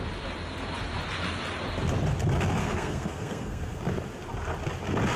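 Heavy rain and rushing floodwater, a dense steady roar with deep rumbling swells about one and a half seconds in and again near the end.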